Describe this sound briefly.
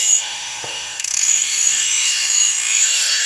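Handheld electric grinder with a small grinding wheel running against the steel blades of a chaff cutter, sharpening them: a steady high whine with a grinding hiss. It is louder.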